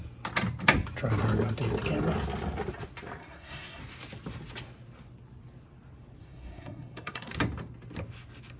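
Hand tools working the nut and bolt of a sway bar link: a sharp metallic click at the start and another about a second later, some clattering of tools, then a quick run of ratchet clicks near the end as the ratchet is turned.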